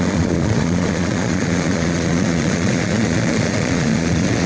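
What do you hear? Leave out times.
Heavy ocean surf breaking and washing up a sandy beach: a continuous rushing wash of water.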